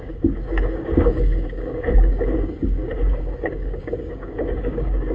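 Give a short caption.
Wind rumbling on the microphone and choppy water lapping and splashing against an inflatable boat's hull, with scattered knocks.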